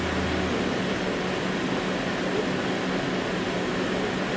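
KTM-31 (71-631) tram running along its track, heard from inside the driver's cab: a steady running noise with a steady hum, and a deeper low hum that drops out about a second in.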